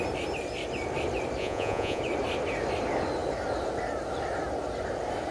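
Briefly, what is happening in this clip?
Steady low city background noise with a bird calling over it.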